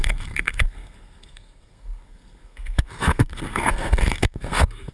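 Alpine skis scraping and chattering over snow during a fast descent: irregular bursts of rough noise, easing off for a quieter stretch from about one to three seconds in, then picking up again.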